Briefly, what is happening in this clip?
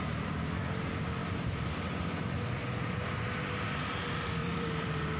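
Steady rumble of wind on the microphone while riding a bicycle in city traffic, with motor scooter and car engines around.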